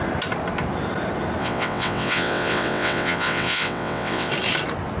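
Irregular sharp clicks and light taps, a dozen or so, from tools being handled with no motor running.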